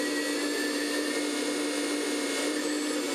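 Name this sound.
hydraulic pump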